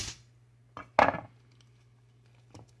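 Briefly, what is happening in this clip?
A heavy kitchen knife chopping into the shell at the top of a trimmed young coconut to cut it open.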